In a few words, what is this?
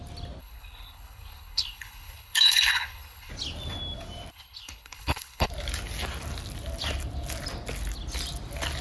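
kitchen utensils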